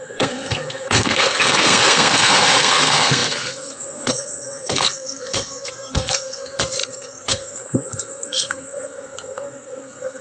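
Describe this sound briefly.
Sharp, repeated strokes of a machete cutting into a sugar palm's male flower stalk.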